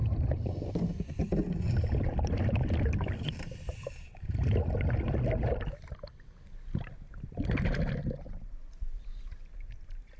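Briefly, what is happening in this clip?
Scuba diver breathing through a regulator underwater: short hissing inhales and loud bubbling exhales.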